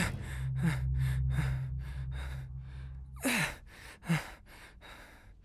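A man gasping as he jolts awake, then breathing hard in quick breaths that gradually die down. Two louder sighs fall in pitch about three and a half and four seconds in.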